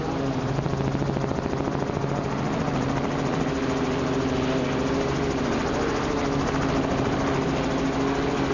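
Helicopter heard from on board, running steadily: a constant engine and gearbox drone with a fast, even beat from the rotor blades.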